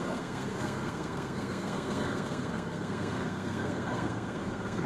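Motorboat engine running steadily under way, mixed with the rush of water along the hull.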